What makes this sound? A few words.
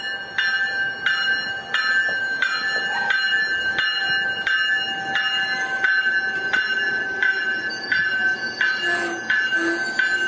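crossing bell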